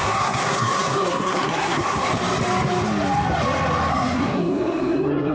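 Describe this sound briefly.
Drift cars sliding with tyres squealing and engines revving.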